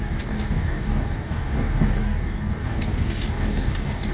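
Passenger train running, heard from inside the carriage: a steady low rumble with faint, scattered light ticks.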